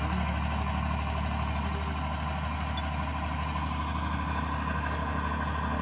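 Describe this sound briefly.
Rice combine harvester's diesel engine running steadily out in the paddy field while the machine is stuck in the mud.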